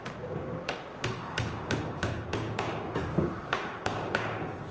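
A hammer driving nails into a bent-wood ring on a wooden chariot wheel's rim: about a dozen sharp strikes, roughly three a second.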